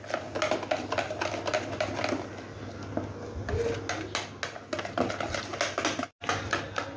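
Wire whisk beating besan (gram-flour) batter in a plastic bowl: a rapid, irregular clicking and tapping of the whisk wires against the bowl.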